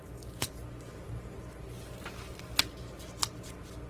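Printed sticker paper being handled as a kiss-cut sticker is peeled off its backing sheet: faint paper rustling with a few sharp crackles of the paper.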